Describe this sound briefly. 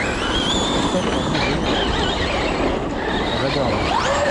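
Several battery-electric RC cars driven hard on dirt: their brushless motors whine, the pitch rising and falling as they accelerate and let off.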